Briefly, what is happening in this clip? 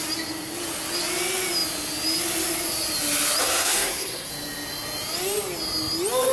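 Electric motors and propellers of a 345 mm tricopter whining in flight, the pitch wandering up and down as the throttle changes, with swells of rushing noise now and then.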